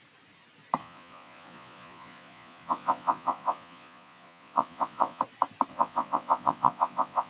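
Computer mouse button clicking. One click comes about half a second in, then four quick clicks about two and a half seconds in, then a steady run of rapid clicks, about five or six a second, from about four and a half seconds in.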